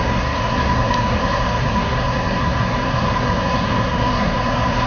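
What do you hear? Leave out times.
Central air conditioner's outdoor condensing unit running in cooling mode: a steady hum from the compressor and condenser fan, with a steady high tone over it.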